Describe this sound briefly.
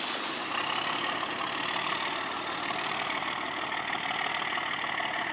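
Class 37 diesel locomotives, their English Electric V12 engines running, rolling slowly past at close range.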